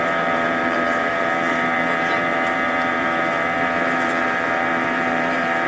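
A steady mechanical hum made of several constant tones, holding an even pitch and level.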